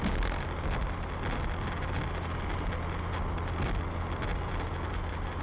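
Suzuki SX4 with a K&N Apollo cold-air intake cruising at steady speed, heard from inside the cabin: a constant low engine drone mixed with road and tyre noise.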